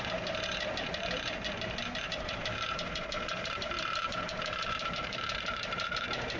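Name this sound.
magnetic stirrer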